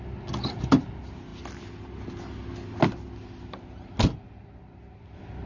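Pickup truck door being opened and shut: a sharp latch click about a second in, a knock near three seconds, and the loudest thud a little after four seconds as the door closes, over a steady low hum.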